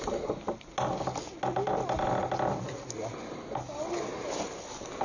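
Knocks and clicks from an old wooden door being handled, with a creak lasting about a second, starting a little over a second in.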